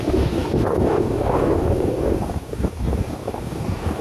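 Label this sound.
wind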